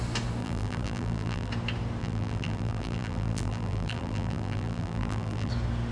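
Scattered light clicks and taps of hands fitting a front-mount intercooler and its bolts, with one sharper click near the end, over a steady low hum.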